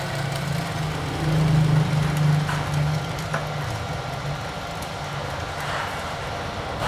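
Small Diamen drum coffee roaster running during the cooling stage: a steady motor hum with fan noise as the stirring arm turns the freshly roasted beans in the perforated cooling tray. About six and a half seconds in, the noise grows louder and brighter.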